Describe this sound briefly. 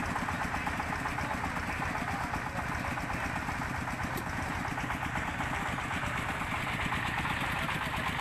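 Single-cylinder diesel engine of a công nông, a Vietnamese two-wheel tractor hauling a trailer, running steadily with a fast, even firing beat.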